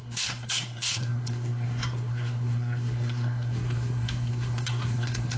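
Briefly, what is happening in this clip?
Hand ratchet clicking as a bolt on the intake bracket is worked loose.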